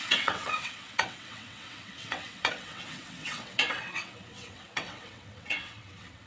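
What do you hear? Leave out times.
A large metal spoon scraping and clinking against a stainless steel pan in irregular strokes while stirring sautéed shrimp paste (alamang), which sizzles underneath.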